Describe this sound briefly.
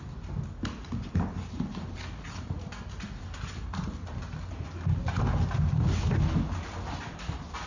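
Dogo Argentino puppies play-fighting: their claws click and scrabble on a hard vinyl floor.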